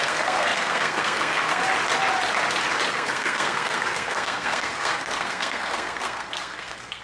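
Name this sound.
audience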